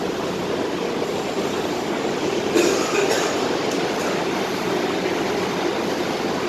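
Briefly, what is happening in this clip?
Steady drone of a Saemaul-ho diesel-hauled passenger train at a station platform.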